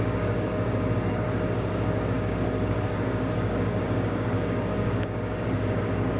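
A large engine or machine running steadily: a loud low drone with several steady hum tones, starting suddenly.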